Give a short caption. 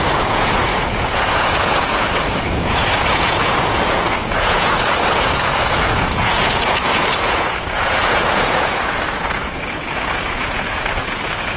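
Wind rushing over the microphone of a skier's camera, with skis hissing and scraping over firm packed-powder corduroy.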